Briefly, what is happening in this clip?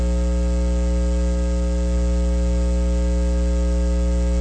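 Steady electrical mains hum with a buzzy edge and a background hiss, unchanging throughout.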